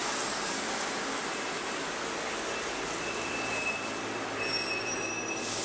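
Santiago Metro rubber-tyred train running alongside the station platform, a steady rolling noise. About halfway in, a thin high whine and a low hum join it.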